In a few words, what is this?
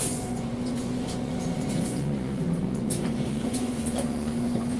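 bus engine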